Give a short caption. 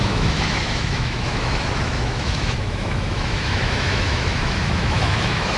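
Small waves washing onto a sandy beach, the surf hiss swelling several times, with wind rumbling on the microphone.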